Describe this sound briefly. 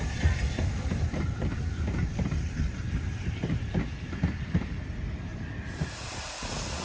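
LSWR T3 class 4-4-0 steam locomotive No. 563 passing under steam, its exhaust chuffing louder as it draws near, with the coaches running by on the rails.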